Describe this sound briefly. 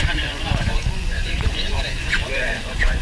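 Indistinct voices of a group of men chatting.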